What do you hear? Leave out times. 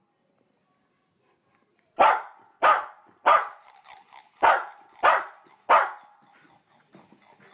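A small terrier barking.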